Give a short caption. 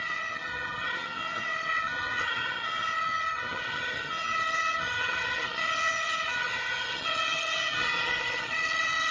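Several German fire brigade two-tone sirens (Martinshorn) sounding at once, each alternating a high and a low note, overlapping out of step at different pitches.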